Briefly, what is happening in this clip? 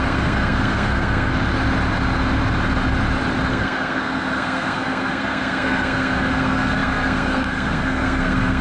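Heavy diesel engines of a SANY motor grader spreading gravel with its blade and a road roller working close behind, running steadily with a low pulsing rumble.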